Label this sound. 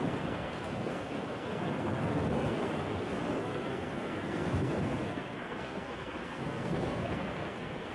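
ocean waves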